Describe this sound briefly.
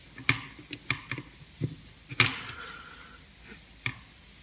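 About a dozen small, irregular clicks and taps from hands working on a circuit board, as an 8-pin LM318 op-amp chip is pressed into its IC socket and the board and its wires are handled.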